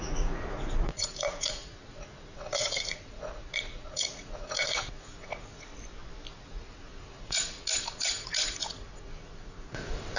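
Short crisp clicks and taps, scattered with brief gaps, from a wooden spoon and hands working at a glass clip-top jar as sugar is spooned in over raisins and water. They follow about a second of faint outdoor ambience that cuts off suddenly.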